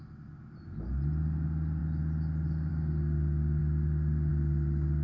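Hanix H55DR mini excavator's diesel engine stepping up sharply in level about half a second in and then running steady at raised revs, with a higher steady hum joining about two and a half seconds in as the boom and bucket are raised.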